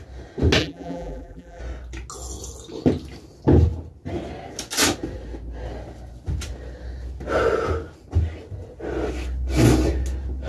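A man breathing hard with loud, breathy exhales as he works through jumping jacks, kick-outs and squats. There are sharp thuds from the workout, the loudest about a half and three and a half seconds in.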